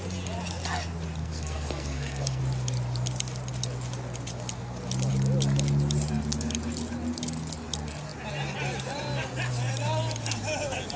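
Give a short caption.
A car engine running at low revs: a low, steady note that drifts slowly down.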